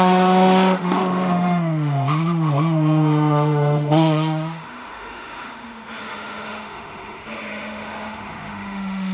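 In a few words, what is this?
rally car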